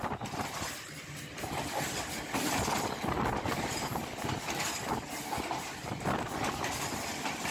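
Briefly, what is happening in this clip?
Passenger train carriage running along the track, heard through an open window: a steady rumble and rattle, with the wheels knocking over rail joints now and then.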